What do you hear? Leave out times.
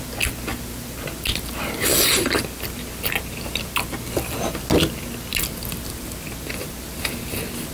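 Close-miked mouth sounds of a man chewing a lettuce wrap of braised sardine: soft, irregular wet smacks and clicks.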